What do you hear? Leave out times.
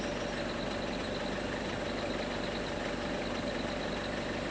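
A vehicle engine idling steadily.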